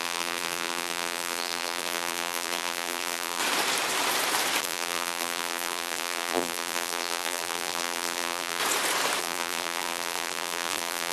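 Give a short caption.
Steady rain falling on wet paving, an even hiss with scattered drops.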